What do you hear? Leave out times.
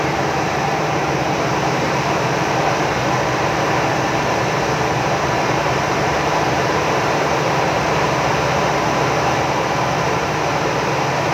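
Crew boat's engines and onboard machinery running steadily: a constant low drone with a steady hum.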